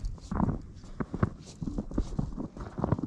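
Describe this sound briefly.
Footsteps crunching on snow and ice, with scattered sharp knocks and scrapes, over a low rumble of wind on the microphone.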